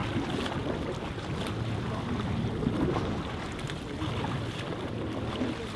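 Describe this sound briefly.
Escort boat under way at sea: a steady low engine hum under the wash of the sea, with wind buffeting the microphone.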